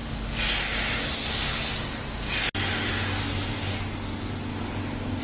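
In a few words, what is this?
spray gun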